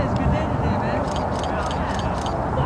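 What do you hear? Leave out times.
Distant shouted calls of rugby players around a lineout, too far off to make out, over a steady low rumble of wind on the microphone.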